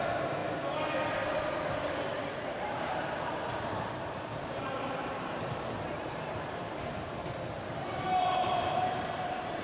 Ciudad universitaria, universidad de antoquia, Medellín, Aranjuez, Medellín, Antioquia, Colombia - Coliseo UdeA